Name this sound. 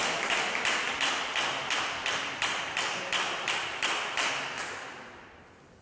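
crowd clapping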